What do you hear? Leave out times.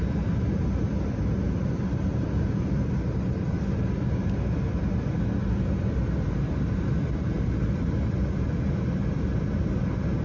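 Airliner cabin noise in flight: the steady low rumble of the engines and airflow, heard from inside the cabin.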